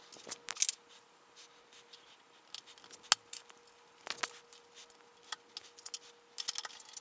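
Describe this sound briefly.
Scattered small clicks and metallic taps from machine parts being handled and fitted by hand on a Bridgeport mill head, with a hex key turning a set screw, over a faint steady hum.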